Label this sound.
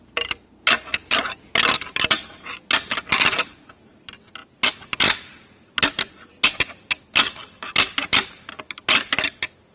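antlers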